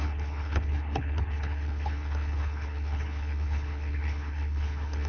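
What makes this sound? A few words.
electrical hum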